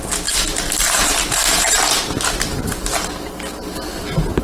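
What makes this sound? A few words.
foil wrapper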